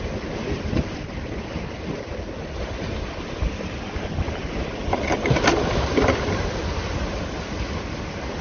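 Small sea waves washing over shoreline rocks, with wind buffeting the microphone as a low rumble; the wash swells louder for a moment about five seconds in.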